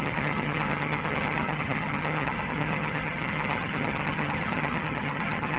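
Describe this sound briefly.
Motorboat engine running steadily while under way on the water, a continuous low drone.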